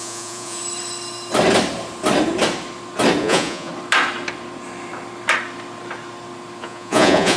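Tuda Jumbo engine lathe running with a steady hum while its control-box switches are worked, giving six short mechanical clunks and whirs about a second apart, one of them a sharp knock.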